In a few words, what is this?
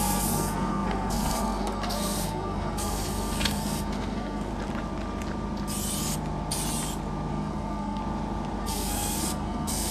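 spray can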